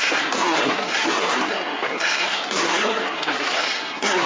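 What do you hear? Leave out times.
A fireworks barrage: rapid, overlapping bangs and booms that run together like a thunderstorm.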